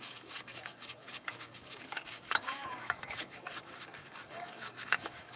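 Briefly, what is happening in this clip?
Brush scrubbing the oily metal timing gears and pulleys of a Toyota 2C diesel engine, cleaning off oil and grime: a quick run of rubbing strokes with light clicks.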